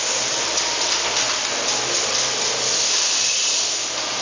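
Steady rushing noise with a faint low hum, heard aboard a dark ride.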